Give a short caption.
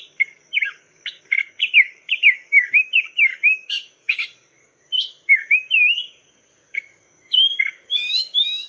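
Black-throated laughingthrush (poksay mandarin) singing: long runs of quick, clear whistled notes that swoop up and down, broken by brief pauses between phrases.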